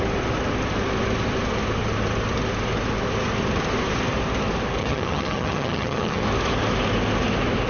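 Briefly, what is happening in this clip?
XGMA steel-drum road roller's diesel engine running steadily, with a constant hum.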